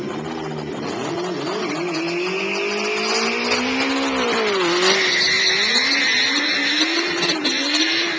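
Turbocharged Suzuki Hayabusa inline-four engine running hard. Its pitch climbs and wavers as the throttle is worked, drops sharply about four seconds in, then climbs again, with a high steady whine above the engine note.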